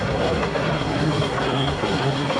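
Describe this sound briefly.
Narrow-gauge TU2 diesel locomotive hauling a passenger train, with the steady noise of the train running.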